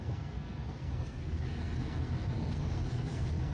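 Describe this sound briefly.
Car's engine and tyre noise heard from inside the cabin while driving.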